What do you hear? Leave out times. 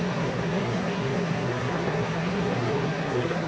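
Steady low machine hum with an even hiss over it, unchanging throughout.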